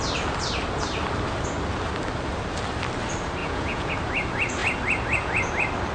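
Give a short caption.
Birds singing.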